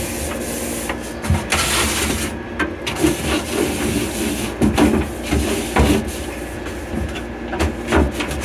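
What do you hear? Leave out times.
Tap water running and splashing in a stainless steel sink while plastic refrigerator bins are rinsed and wiped with a cloth, with sharp knocks and clatters of plastic.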